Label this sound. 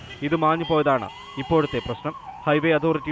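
siren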